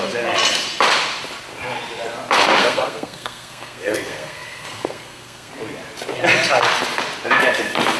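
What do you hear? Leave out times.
Indistinct talking among several people in a large gym hall, with a few sudden sharp knocks or clanks.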